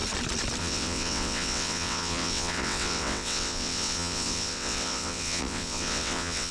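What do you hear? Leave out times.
Mountain bike rolling fast over rocky singletrack, heard through a rider-mounted action camera: steady tyre and wind rumble with frequent sharp knocks and rattles as the wheels strike rocks.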